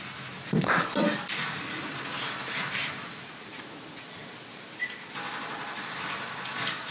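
Three sharp knocks in quick succession about half a second in, from a baseball being handled against a batting tee; otherwise near silence.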